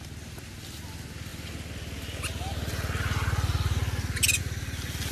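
A motor vehicle passing by out of sight, its low, rapidly pulsing engine growing louder to a peak about three and a half seconds in and then fading. Two brief sharp sounds stand out over it, one a little before the peak and one just after.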